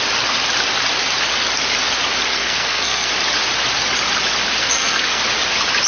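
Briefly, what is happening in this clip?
Steady rush of a forest stream running over small rocky cascades, with songbirds chirping in short high calls over it.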